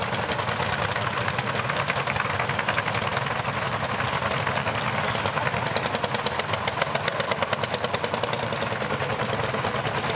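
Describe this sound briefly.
Vintage single-cylinder two-stroke hot-bulb tractor engines running steadily under load with a rapid, even beat, pulling heavy road graders through mud.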